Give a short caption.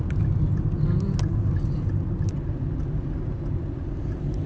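Steady low rumble of a Renault car's engine and tyres on a wet road, heard from inside the cabin while driving, with scattered light ticks over it.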